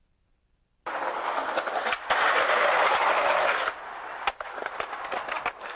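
Skateboard wheels rolling on a concrete sidewalk: a steady rolling hiss with scattered clicks. It starts suddenly about a second in, is loudest for a second and a half around the middle, then eases to a lower level.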